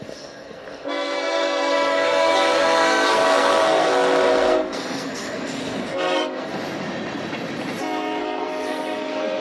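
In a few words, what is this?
train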